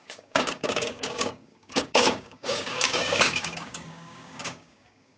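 Sony VO-7630 low-band U-matic video cassette recorder's mechanism clicking and clunking as it is operated. A run of sharp clicks is followed about halfway through by a longer mechanical clatter that dies away near the end.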